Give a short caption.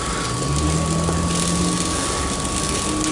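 Sweet potatoes and red beans sizzling faintly and steadily in a cast iron skillet.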